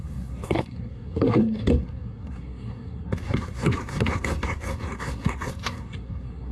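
A few sharp knocks in the first two seconds. Then a length of white PVC pipe is rolled back and forth under a shoe over putting-green turf, a quick run of scraping clicks at about four or five a second, firming a sand-filled turf repair.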